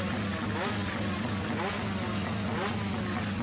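Drag-race motorcycle engines running while queued, over a steady low drone, with the throttle blipped again and again so the revs rise in short sweeps.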